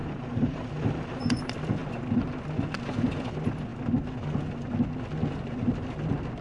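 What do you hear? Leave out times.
Heavy storm rain pelting a car, heard from inside the cabin as a steady hiss and patter.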